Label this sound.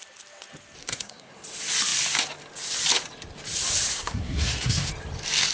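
packing straw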